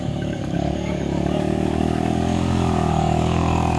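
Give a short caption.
Small youth Kawasaki ATV engine running as it is ridden.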